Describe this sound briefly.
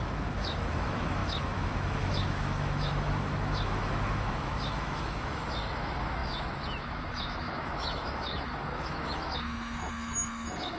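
Class 150 diesel multiple unit 150001 approaching and running into the platform, its underfloor diesel engines rumbling louder as it nears.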